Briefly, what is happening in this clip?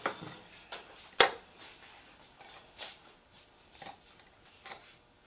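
A metal spoon clinking and scraping against glass jars and bowls, and glass jars set down on a wooden table: scattered sharp clicks and knocks.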